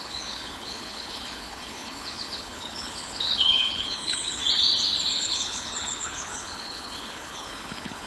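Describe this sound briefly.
Several songbirds singing and calling at once, a mix of overlapping chirps, trills and whistles, over a steady low background hiss.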